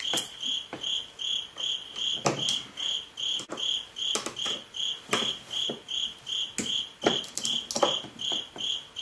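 A cricket chirping steadily, about two and a half high chirps a second. Over it come irregular metal clicks and knocks of a wrench working a tight nut on a riding mower's steering column.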